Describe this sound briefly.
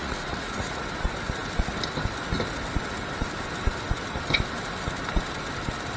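Small metallic clicks and handling noises from a crimping tool and a bare spade terminal being fitted onto a stripped wire, scattered over a steady background hum.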